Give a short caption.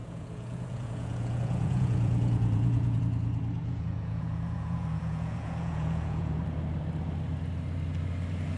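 Classic British sports cars, a Triumph TR6, an Austin-Healey and a vintage Bentley-badged roadster, pass slowly one after another with their engines running.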